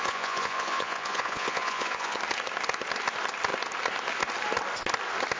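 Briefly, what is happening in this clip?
Audience applauding steadily.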